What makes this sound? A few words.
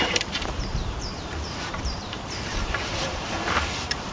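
rope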